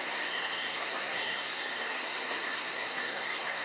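Steady hiss with a high, fast chirping pulse, about five pulses a second, like insects at night; the chirping pauses for about a second past the middle.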